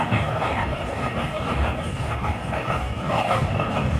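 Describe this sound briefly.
Open freight wagons of a long freight train rolling past at speed, their wheels clattering over the rail joints in a steady run of knocks.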